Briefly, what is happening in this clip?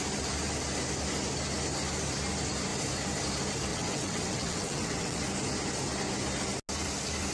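Automatic tea bag packing machine running.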